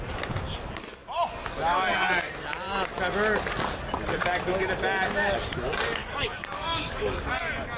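Voices of people at a baseball field calling and shouting back and forth, with a single sharp crack about a second in.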